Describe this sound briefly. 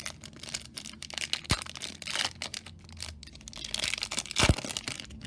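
Foil wrapper of a Topps Chrome trading-card pack being crinkled and torn open by hand: a dense crackle with a few sharp snaps.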